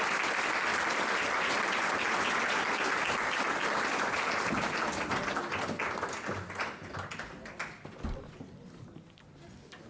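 Auditorium audience applauding, loud at first and gradually dying away to a few scattered claps near the end.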